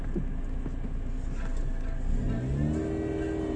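Vehicle engine running with a low rumble, heard from inside a car cabin; about two and a half seconds in an engine note rises, as with revving, and then holds steady.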